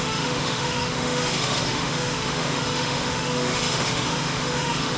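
Steady mechanical hum of the plant's machinery, even and unbroken, with several fixed humming tones.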